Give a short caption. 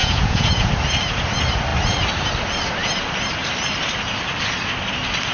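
A huge flock of grackles calling all at once: a dense din of many short, high calls over a steady chatter.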